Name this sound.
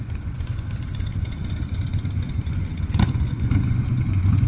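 motorcycle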